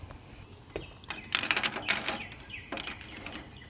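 A metal ladle clinking against a frying pan and a motorcycle roller chain's links rattling as the ladle fishes through hot oil for the chain's end, with a quick run of clicks about halfway through.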